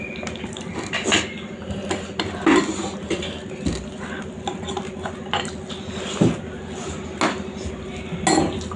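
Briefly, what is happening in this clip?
Fingers mixing and scooping rice with gravy on a steel plate: irregular clinks and scrapes against the metal, a few sharper ones, with chewing between.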